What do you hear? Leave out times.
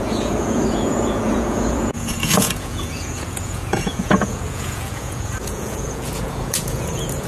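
Steady insect chirring in the background.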